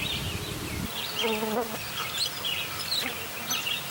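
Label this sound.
birds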